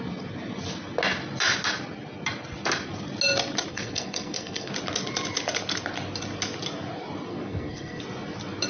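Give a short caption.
A metal utensil beating eggs in a glass bowl, clinking against the glass. There are a few loud knocks.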